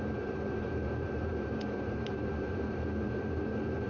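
VEVOR diesel air heater running, its blower giving a steady whir with a thin high whine over it. Two quick clicks come about two seconds in, from buttons being pressed on the heater's handheld remote.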